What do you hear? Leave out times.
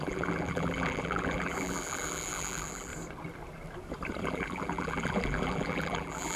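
A scuba diver breathing through a regulator, heard through an underwater camera housing.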